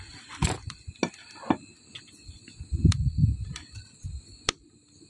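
Earthenware pots, lids and bowls knocking and clinking as they are handled, with several sharp knocks and a few dull thuds, over crickets chirping steadily.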